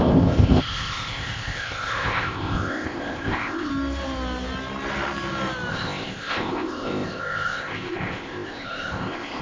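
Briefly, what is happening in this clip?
Synergy N7 nitro RC helicopter in flight, its engine and rotor note rising and falling in pitch as it is thrown through aerobatic manoeuvres.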